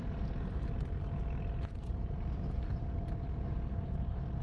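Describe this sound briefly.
Steady loud rumble of heavy machinery from a nearby construction site, with a constant whine over it and a few sharp clicks.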